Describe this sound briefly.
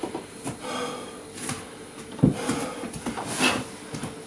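A person exercising hard.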